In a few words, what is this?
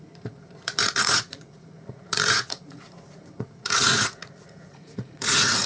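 tape runner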